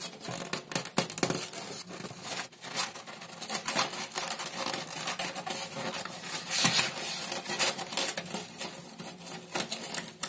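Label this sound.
foam handling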